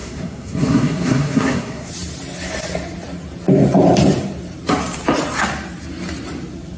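Handling of a rigid cardboard shoe box: a soft rubbing as the fitted lid is drawn off, a louder knock about three and a half seconds in and a smaller one a second or so later, then faint light paper handling near the end.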